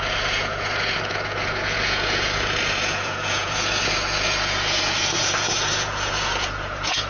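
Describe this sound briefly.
A blade drawn slowly along an aluminium straight edge, making a soft, uneven scrape.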